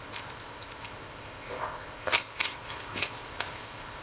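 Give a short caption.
Scattered small clicks and taps of a hand tool and wires being handled on a workbench.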